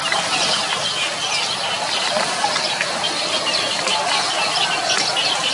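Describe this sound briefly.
Outdoor ambience with small birds chirping.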